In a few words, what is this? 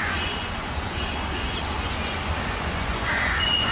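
crow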